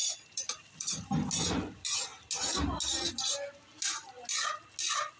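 Metal ladle stirring and scraping in a metal pan of simmering coconut-milk stew, a quick run of short scrapes about two a second.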